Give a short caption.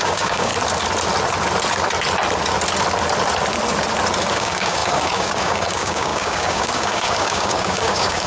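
Ambience of steady rain mixed with a crackling fire.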